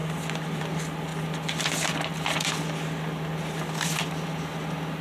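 Paper rustling and crinkling as a folded warranty sheet is handled and unfolded, in a few short bursts, the sharpest about halfway through. A steady low hum runs underneath.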